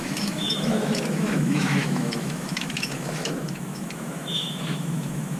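Quickdraws and carabiners on a sport climber's harness clinking lightly and irregularly as he climbs, with a cluster of sharper clicks about three seconds in.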